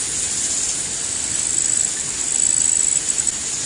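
Insects trilling steadily in riverside vegetation, with a high, thin buzz that grows louder for a couple of seconds in the middle and breaks off in a few short pulses.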